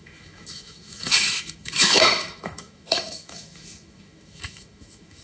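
Close-up handling noises: a couple of short scraping rustles, the loudest about one and a half seconds in, then a sharp click and a few faint ticks as a small plastic tube is picked up and handled.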